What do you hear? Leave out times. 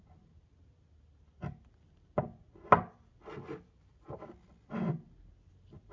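Emco Compact 5 three-jaw lathe chuck being handled and turned on a tabletop: a string of short, uneven scrapes and taps of the steel body against the surface and the hands.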